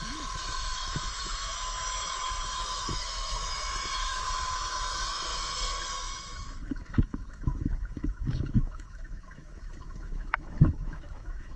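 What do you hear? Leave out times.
Underwater sound picked up by a GoPro camera in its housing: a muffled watery wash with scattered clicks and knocks.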